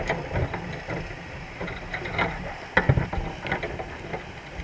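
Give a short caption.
Irregular clicking and tapping heard underwater: Dungeness crabs moving in a wire crab trap, their shells and legs knocking against the mesh and each other.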